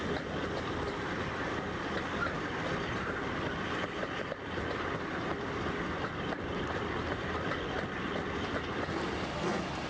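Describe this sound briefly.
Passenger train running, heard from an open carriage window.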